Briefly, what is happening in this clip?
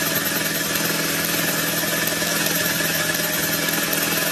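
Mamod MM2 toy steam engine, with a single oscillating cylinder, running at full speed: a steady, fast, even running sound with hiss.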